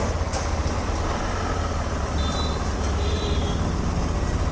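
KTM 390 Adventure's single-cylinder engine running steadily as the motorcycle pulls away and rides out onto the road, heard from the rider's helmet.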